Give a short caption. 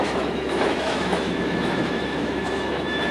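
Covered hopper cars of a freight train rolling steadily past at close range, their wheels clacking over the rail joints.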